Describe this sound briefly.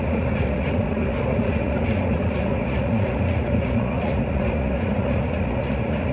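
Cubed beef frying in oil in a frying pan: a loud, steady frying noise.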